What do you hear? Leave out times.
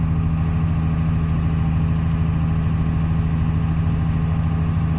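A John Deere combine's engine and unloading auger run steadily while shelled corn pours into a gravity wagon.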